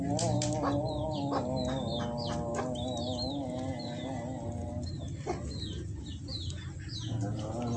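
Young chick peeping, a string of short high cheeps that fall in pitch, coming in quick clusters, over a faint steady pitched tone with a slight waver.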